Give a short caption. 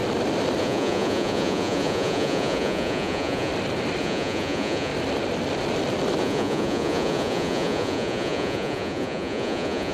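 Motorbike riding at speed: steady engine and road noise mixed with wind rushing over the action camera's microphone.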